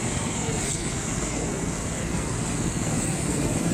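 Steady rush of wind and road noise from a moving motor scooter in traffic, with other vehicles passing close alongside.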